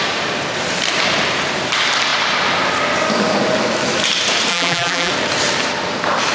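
Ice hockey play in a rink hall: a steady scraping hiss of skate blades on the ice, with a few sharp clacks of sticks and puck.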